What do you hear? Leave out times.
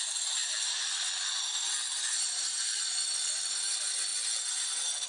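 Handheld corded angle grinder cutting into a stone wall: a loud, steady, high-pitched grinding whine with no break.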